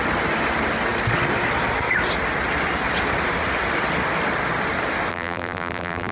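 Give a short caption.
Steady rush of river water flowing below.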